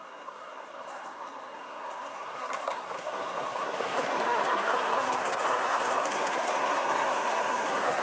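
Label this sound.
metro train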